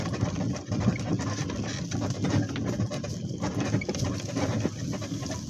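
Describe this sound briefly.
Steady heavy breathing over uneven footfalls on the ground while walking, with the loudness rising and falling throughout.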